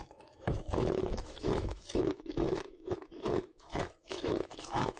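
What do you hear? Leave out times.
Ice chunks crunched and chewed close to the microphone.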